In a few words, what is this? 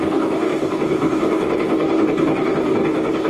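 machine gun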